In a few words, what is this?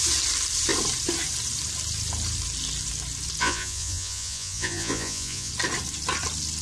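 frying food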